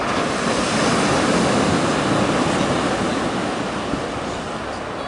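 Black Sea surf breaking and foaming on a pebble beach: a continuous rushing wash, loudest in the first couple of seconds and then slowly easing off.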